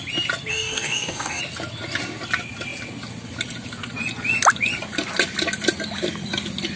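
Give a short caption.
Pig eating feed from a metal pot.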